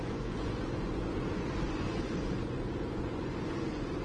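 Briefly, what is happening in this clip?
Truck engine running steadily while driving, heard from inside the cab, with tyre and road noise over a rough gravel road.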